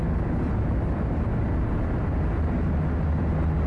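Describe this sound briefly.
Loud, steady machinery din of a container ship's engine room running at sea: a deep hum under a dense wash of noise, with a thin high whine held steady.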